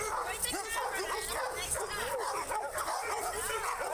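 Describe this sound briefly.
Many dogs barking and yipping at once, a dense overlapping chorus that never lets up.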